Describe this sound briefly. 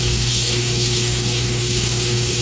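Sausage frying in a pan, sizzling steadily, over a steady low hum.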